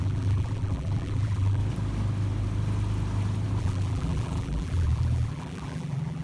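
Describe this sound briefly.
Fishing boat's engine running with a steady low hum.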